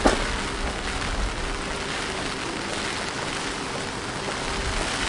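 Steady rain on a city street: an even hiss with a low rumble underneath, and one sharp tap about a third of a second in.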